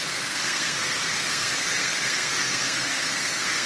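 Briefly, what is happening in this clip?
Automatic lathes turning bolt blanks, several machines running at once: a steady, even mechanical noise with a hiss, unchanging throughout.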